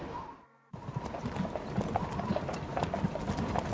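Hooves of a horse pulling a cart clip-clopping at a steady pace, starting about a second in and growing louder as it approaches.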